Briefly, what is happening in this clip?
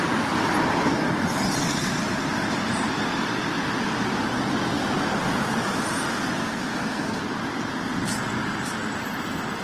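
Steady street ambience: road traffic noise running throughout, with faint, indistinct voices.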